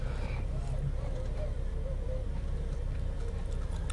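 Doosan 4.5-ton forklift's engine running steadily, heard from inside the cab.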